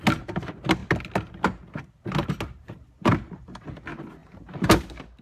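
Plastic cargo-area trim panel of a Chevy Trailblazer being worked loose and pulled off: a rapid, uneven run of knocks and plastic clunks, the loudest about four and a half seconds in.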